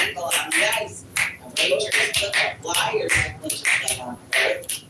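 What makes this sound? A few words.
clicks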